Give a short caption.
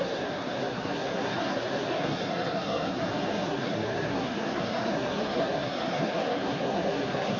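Ocean surf.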